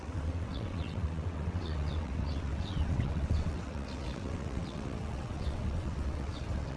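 Outdoor city ambience: a steady low rumble of distant traffic, with small birds giving short, high, slightly falling chirps scattered throughout.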